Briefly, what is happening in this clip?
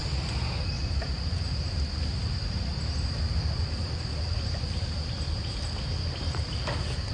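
An insect's steady, unbroken high-pitched drone over a low outdoor rumble.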